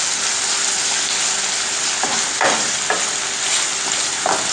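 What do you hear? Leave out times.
Diced meat and onion sizzling steadily in oil in a non-stick frying pan, being sautéed until cooked through.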